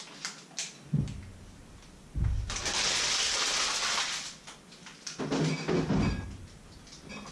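Kitchen handling noises: a few clicks and the rustle of a plastic package being handled, a longer brushing rustle as hands are rubbed together, then bumps and a knock as a refrigerator door is opened about six seconds in.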